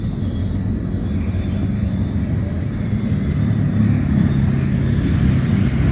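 Low rumble of a motor vehicle's engine off-screen, growing steadily louder toward the end as it approaches.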